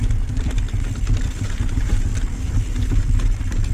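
Wind rumbling on the microphone of a camera riding on a mountain bike as it rolls down a dirt singletrack, with tyre noise and many small rattles and knocks from the bike over the rough ground.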